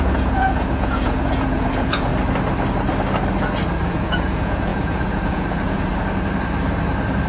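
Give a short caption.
Wirtgen W210 cold milling machine's twin Cummins QSL9 diesel engines running steadily as the machine drives on its crawler tracks, with a few faint clicks over the engine note.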